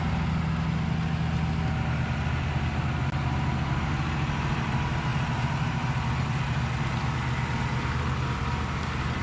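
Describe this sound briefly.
Case 150 tractor's diesel engine working steadily under load, pulling a Lemken five-furrow plough through the soil.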